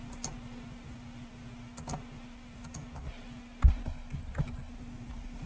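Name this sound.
computer clicks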